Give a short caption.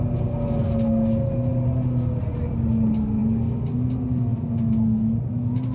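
Otokar Kent C-12 city bus driving along, heard from inside the passenger cabin: a steady engine and drivetrain hum that wavers slightly in pitch with the speed, with scattered light clicks and rattles.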